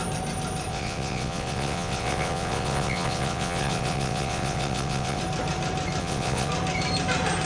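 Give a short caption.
MÁV M62 diesel locomotive's two-stroke V12 engine running as it passes with ballast hopper wagons, together with the wagons' running gear on the track.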